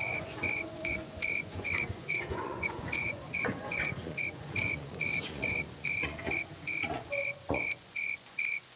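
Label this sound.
cricket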